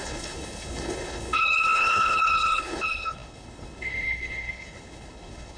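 Rustling through undergrowth, then two whistle-like signal tones. A loud, long, nearly steady blast of almost two seconds is followed about a second later by a fainter, higher, shorter tone.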